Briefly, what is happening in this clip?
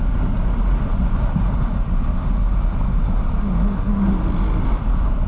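Motorcycle running steadily, a constant low rumble under a dense rushing noise.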